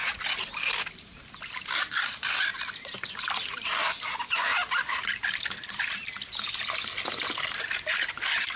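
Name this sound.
water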